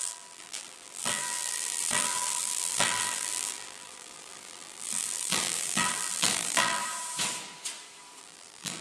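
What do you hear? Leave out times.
Anyang C92K CNC fully hydraulic closed die forging hammer forging hot steel in the die: a run of heavy, irregular blows with metallic ringing after them, and bursts of hiss between the blows.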